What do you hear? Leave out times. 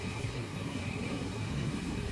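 Steady low rumble of road traffic around an outdoor street-food stall.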